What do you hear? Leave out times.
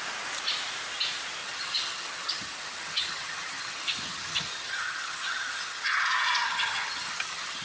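Wild turkey tom gobbling.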